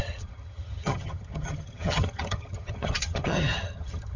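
Truck cab window being worked open by hand: a series of knocks and clunks, with a creak that falls in pitch about three and a half seconds in.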